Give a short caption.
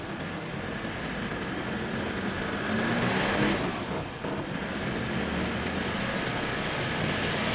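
Car engine and tyre noise heard from inside a moving car.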